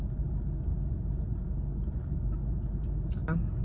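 Steady low rumble in a car's cabin, with a brief click near the end.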